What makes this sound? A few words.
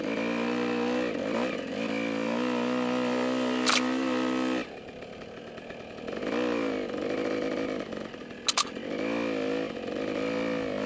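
dirt bike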